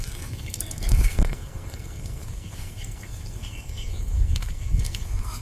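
Small scattered splashes and knocks from hands working a clay pot over a shallow muddy puddle, with a dull low thump about a second in.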